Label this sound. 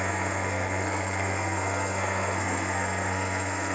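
sprayer engine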